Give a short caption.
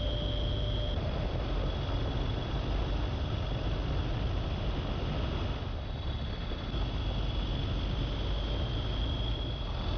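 Motorcycle riding along a gravel road, heard from an on-bike camera: a steady mix of engine, tyre and wind noise with a thin, steady high whine.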